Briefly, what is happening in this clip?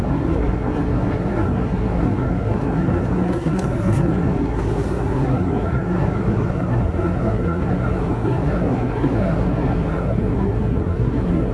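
Steady jet engine and airflow noise inside an airliner cabin in cruise: a constant rumble and rush with a few steady hums.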